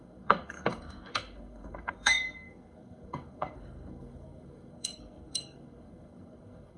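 A glass butter dish and its glass lid being handled: a string of knocks and clinks, the loudest about two seconds in ringing briefly. Two short ringing clinks follow about four and a half seconds in as metal tongs pick butter cubes from the glass dish.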